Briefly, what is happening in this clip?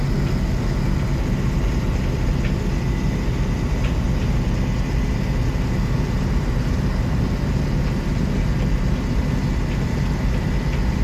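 Diesel engine of a Kato Mitsubishi mobile crane running steadily under way, heard from inside the cab with light rattles.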